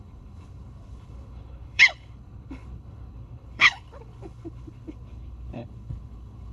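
Puppy giving two loud, high-pitched yelping barks that fall in pitch, about two seconds apart, followed by a few faint short sounds.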